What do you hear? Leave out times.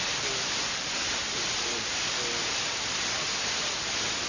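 FM radio receiver tuned to a weak long-distance signal from TRT1 Izmir, arriving by troposcatter: steady static hiss with faint Turkish speech coming and going through the noise.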